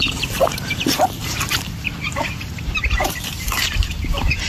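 Domestic chickens clucking now and then in short, scattered calls, with low thumps of movement underneath.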